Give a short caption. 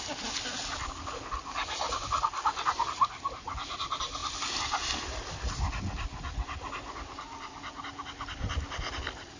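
A beagle panting as it pushes through tall grass, the blades rustling and crackling while it bites and tugs at them.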